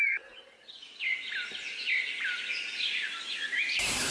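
Birds chirping: a loud run of short repeated chirps, about three a second, stops half a second in, and softer chirps from several birds follow after a brief hush. About four seconds in, a louder outdoor background hiss comes in with more chirping.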